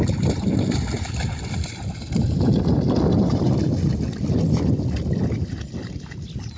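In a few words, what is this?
wind, dog wading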